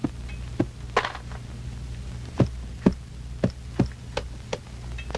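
Footsteps, soft knocks landing about two a second at an uneven pace, over a steady low hum.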